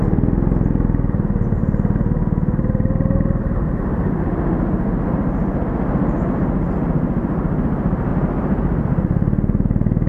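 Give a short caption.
Go-kart engine running hard, heard close up from on board the kart, its note rising and falling through the corners.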